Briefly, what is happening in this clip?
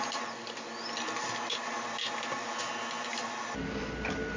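Clicks and taps of a Tonka toy truck's plastic cab interior and clear windshield being handled and pressed into its steel cab.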